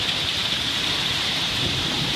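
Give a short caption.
Heavy rain pouring steadily in a strong thunderstorm, a dense even hiss.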